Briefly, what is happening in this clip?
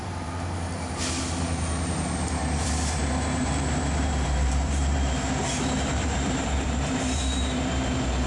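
Norfolk Southern freight train led by EMD SD70ACe diesel locomotives, approaching and passing.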